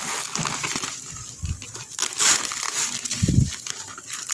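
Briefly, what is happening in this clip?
Black plastic parcel wrapping and clear packing tape crinkling and rustling as hands pick at the tape and handle the package, in irregular crackles.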